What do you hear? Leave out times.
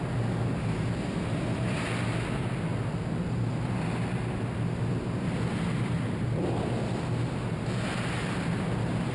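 Ice hockey rink ambience.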